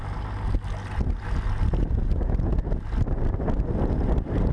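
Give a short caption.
Wind buffeting the microphone of a boat-mounted action camera: a loud, uneven low rumble.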